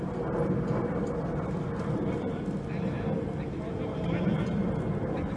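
Indistinct distant voices over a steady low background rumble outdoors.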